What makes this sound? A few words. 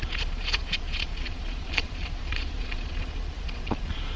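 bearded dragon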